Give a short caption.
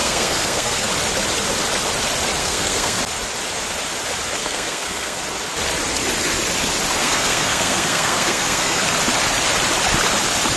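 Small mountain stream rushing and splashing over rocks, a steady noise of running water.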